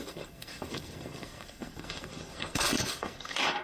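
Handling noise from a Cordura fabric bag being opened: faint rustling, a few scrapes about three seconds in, then one short, sharp rasp of fabric near the end.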